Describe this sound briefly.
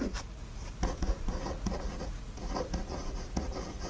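Handwriting on paper.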